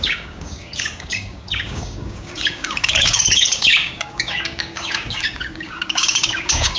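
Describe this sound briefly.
A flock of budgerigars chattering, with many short, high chirps that come in repeated bursts.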